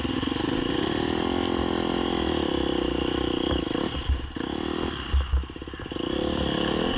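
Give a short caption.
Dirt bike engine being ridden hard, its pitch rising and falling as the throttle opens and closes.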